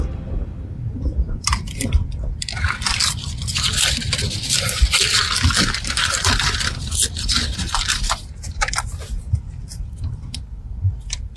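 Paper bag crinkling and rustling for several seconds as it is handled, followed by scattered small crunches and clicks of a puppy eating from a metal bowl.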